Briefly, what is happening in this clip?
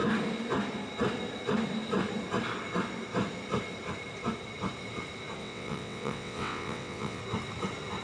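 Narrow-gauge steam locomotive starting a train.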